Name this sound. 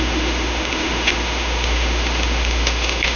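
egg cracking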